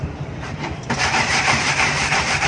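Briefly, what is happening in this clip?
Steel-wire scrubber rubbing gritty kolam powder against the inside of a plastic bucket to scour off stains, in two spells of scrubbing separated by a few clicks.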